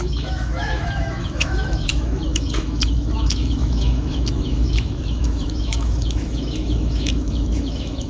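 Crisp eating sounds, sharp crunching clicks from chewing papaya salad and fresh greens, over a steady low rumble. Birds chirp over it in a quick repeating series, with a longer pitched call from about a half to two and a half seconds in.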